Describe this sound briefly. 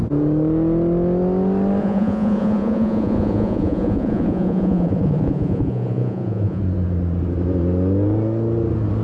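Suzuki Hayabusa's inline-four engine heard from the saddle while riding.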